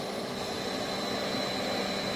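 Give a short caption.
Simplicity upright vacuum cleaner running on a rug, a steady motor hum with a high whine that grows louder and softer as it is worked.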